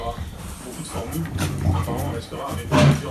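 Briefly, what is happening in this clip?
A German shepherd and a small dog play-fighting.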